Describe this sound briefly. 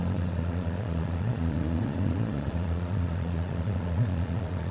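Steady low rumble heard inside a car's cabin.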